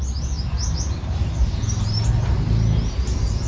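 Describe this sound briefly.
Caged Gouldian finches chirping: many quick, high, short chirps over a low steady hum.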